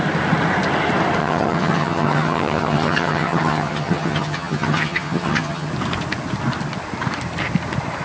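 Hoofbeats of a Thoroughbred horse moving over sand arena footing, faint and irregular, with sharper hoof strikes from about two seconds in, over a steady background hiss.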